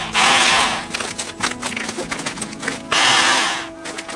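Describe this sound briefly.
Cordless electric pole chainsaw (VOLTAGA ET1612, 20 V battery, 8-inch bar) running and cutting through small regrown bamboo stems near the ground.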